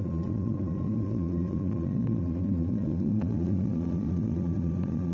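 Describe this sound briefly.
Boeing 737-900ER's CFM56-7B jet engines heard inside the cabin.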